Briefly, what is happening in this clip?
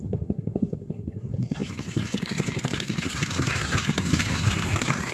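Water pouring and dripping out through a fine-mesh hand net lifted from a pond, splashing into the water below.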